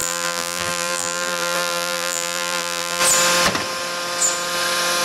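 Forging machine running with a steady loud mechanical hum made of several held tones. A short high chirp repeats about once a second, and the level dips briefly about three and a half seconds in.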